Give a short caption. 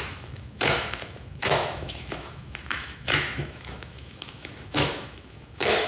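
Glossy slime studded with foam beads being squeezed and folded by hand.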